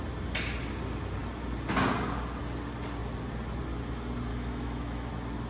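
Two short metallic knocks from light-gauge steel studs and track being handled and fitted at the ceiling: a faint one under half a second in, and a louder one with a brief ring about one and a half seconds in, over a steady low hum.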